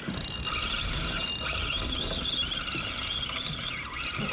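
A chorus of frogs calling steadily, a dense mass of high-pitched calls.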